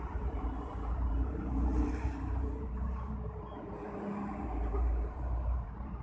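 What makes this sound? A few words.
background noise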